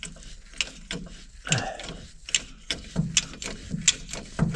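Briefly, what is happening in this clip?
Hand ratchet wrench clicking in quick, repeated strokes on a bolt under the truck, with a few dull metal knocks in between.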